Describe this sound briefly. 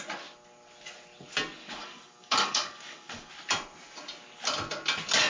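Ratchet wrench clicking in short runs, with metal clinks, as a fastener on a Delta 14-inch bandsaw is turned.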